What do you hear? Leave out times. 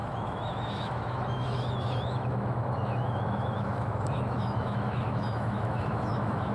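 Short, wavering high-pitched bird calls, repeated many times, over a steady low rumble and hum that slowly grows louder.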